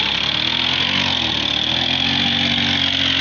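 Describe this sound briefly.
ATV engine revving up and down as the four-wheeler ploughs through deep muddy water, with a steady hiss of splashing spray.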